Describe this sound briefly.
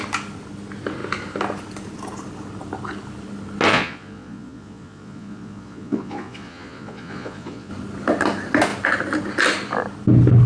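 Hands handling the plastic body of a Revue Cockpit Sound 800 Super 8 camera and opening its grip to take out the battery holder.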